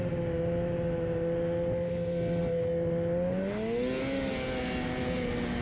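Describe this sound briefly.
Snowmobile engine running under throttle.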